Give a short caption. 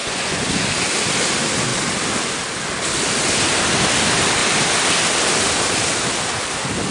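Shallow surf washing up the shore, the foam hissing as waves run in, with wind buffeting the microphone.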